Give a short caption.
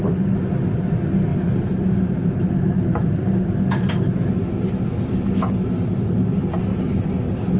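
A steady low hum.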